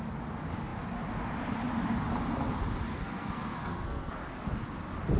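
A car passing on the street, its tyre noise swelling about one and a half to two and a half seconds in and then fading, over a low wind rumble on the microphone. The wind buffets harder near the end.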